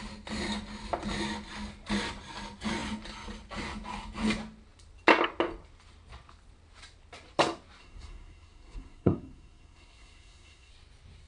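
Hand saw cutting through the end of a wooden wedge set in a hatchet handle's eye, in quick rasping back-and-forth strokes, roughly two a second, that stop about four seconds in. Three sharp knocks follow over the next few seconds.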